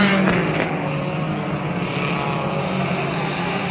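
Hobby stock race cars passing at racing speed. Their engine notes drop in pitch as the nearest cars go by at the start, the loudest moment, then several engines carry on at a fairly steady pitch.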